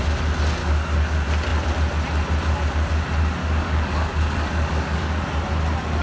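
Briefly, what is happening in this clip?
Heavy earthmoving machinery running, a steady deep engine rumble with a noisy clatter over it.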